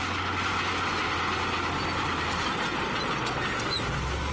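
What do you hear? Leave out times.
Bulldozer's diesel engine running under load.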